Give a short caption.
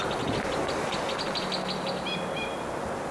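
Two-barred crossbills calling.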